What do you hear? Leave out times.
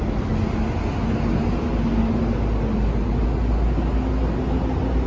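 Steady outdoor street noise: a continuous low rumble of road traffic, with no distinct footsteps standing out.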